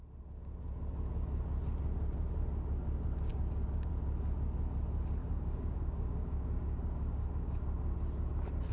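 Heavy truck diesel engine running steadily, as a wrecker's engine does when powering the boom hydraulics during a lift, with a few faint clicks.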